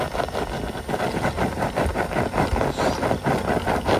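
Axial SCX6 1/6-scale RC rock crawler climbing a steep rock face, its electric drivetrain running while the tyres and chassis scrape and knock against the stone in quick, irregular clatters.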